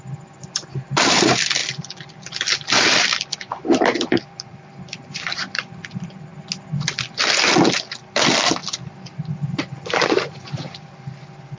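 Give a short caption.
Handling noise: irregular clicks, taps and rustles as small makeup items, including a lipstick tube, are picked up and handled close to the microphone.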